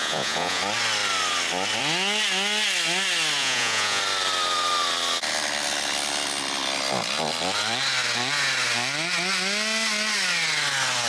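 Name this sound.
chainsaw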